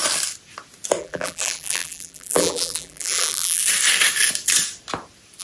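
Black cardboard perfume box being handled and opened: cardboard scraping and rubbing in two long stretches, with a few light knocks and clicks between them.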